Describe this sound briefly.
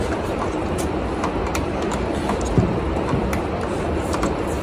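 Light, irregular clicks and ticks of a plastic cable drag chain and its wires being handled.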